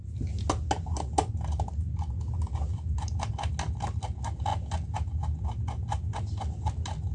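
Quick, even clicking, about five clicks a second, from a wire being fastened into a DIN-rail screw terminal block.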